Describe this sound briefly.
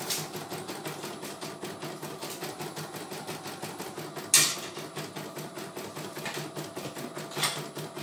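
CNY E900 computerized embroidery machine stitching a design, its needle running in a fast, even rhythm, with a sharp click now and then.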